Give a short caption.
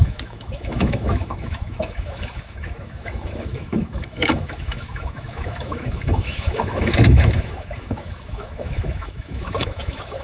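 Small open sailboat under way on choppy water: water slaps and splashes against the hull at irregular intervals.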